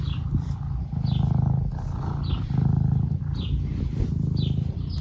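Domestic tabby cat purring steadily while being stroked, the purr swelling and fading with each breath about once a second. A sharp knock near the end is the loudest sound.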